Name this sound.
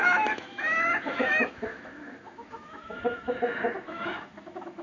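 chicken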